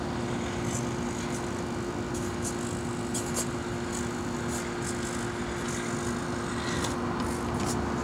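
Axial AX24 1/24-scale RC rock crawler climbing over rocks: a steady low hum and whine with scattered light ticks and scrapes as the tyres and chassis work over the stone.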